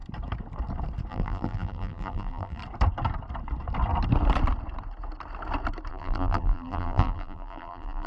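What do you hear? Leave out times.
Crabs moving inside a wire crab pot, their legs and shells clicking, knocking and scraping against the pot and the camera, over a steady low rumble.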